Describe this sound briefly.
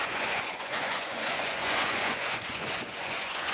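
Inline skate wheels rolling fast over asphalt.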